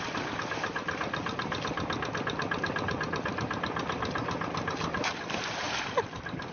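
Single-cylinder Kubota RD85 diesel of a hand tractor running steadily, with a rapid, even knock. A brief splashing burst comes about four and a half seconds in.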